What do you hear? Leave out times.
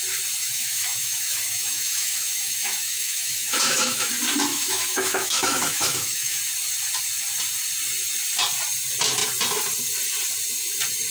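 Metal spatula scraping and clinking against a metal karahi as beef tripe with onions and spices is stirred, over a steady sizzle of frying. The stirring clatter comes in irregular strokes.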